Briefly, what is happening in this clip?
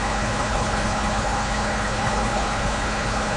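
Steady hiss with a faint constant hum and whine underneath, unchanging throughout: the background noise of the narration recording, with no voice and no other event.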